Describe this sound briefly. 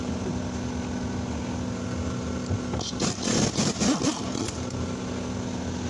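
Steady hum from the running drivetrain of a 2010 Lincoln MKX, heard from beneath at the driveshaft and rear differential.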